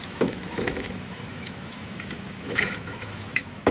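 A handful of faint, irregular clicks and taps of steel locking pliers and nails handled against a plastic septic riser.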